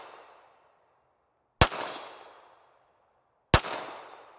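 SIG Sauer P320 X5 Legion 9mm pistol fired twice, about two seconds apart, each shot a sharp crack followed by about a second of echo dying away. The echo of the shot just before is still fading at the start.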